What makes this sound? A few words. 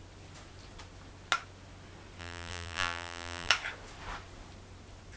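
clicks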